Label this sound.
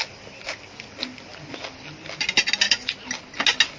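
chewing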